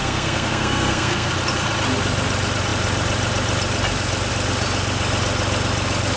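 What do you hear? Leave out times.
Vermeer LM42 cable plow's diesel engine running at a steady speed, with no change in pitch or loudness.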